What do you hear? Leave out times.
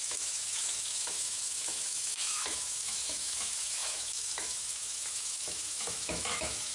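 Onion, garlic and halved salted eggs sizzling steadily in oil in a nonstick wok.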